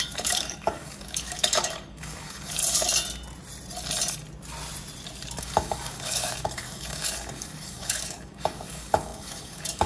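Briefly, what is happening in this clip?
Dry-roasted lentils, seeds and whole spices pouring by the handful into a steel mixer-grinder jar: repeated rattling and pattering of grains on steel, with clicks of fingers and spices against the steel plate and jar.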